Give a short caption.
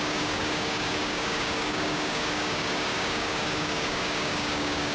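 Model aircraft OS 95V engine running steadily in flight, heard from a camera mounted on the plane, its pitch drifting slightly up and down. A loud, steady rush of wind runs under it.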